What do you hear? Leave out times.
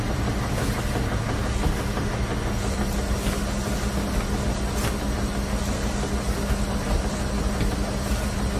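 Laundromat washing machines running together: a steady mechanical hum and rumble.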